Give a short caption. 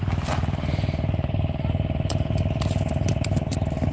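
A steady, evenly pulsing mechanical hum like a running engine.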